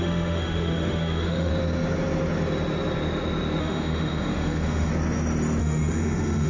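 Engine of a heavily loaded diesel light truck running under load as it creeps along a narrow winding road, with a steady high whine above it. The sound drops in level near the end.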